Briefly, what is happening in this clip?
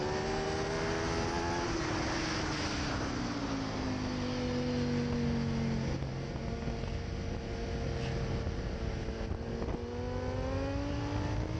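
Ducati Multistrada's V-twin engine running hard at track speed, its pitch climbing under acceleration and falling back several times through the lap, over loud wind rush on the microphone.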